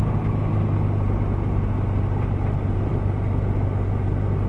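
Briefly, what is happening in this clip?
Single-engine light plane's piston engine and propeller running at taxi power, a steady drone heard from inside the cockpit.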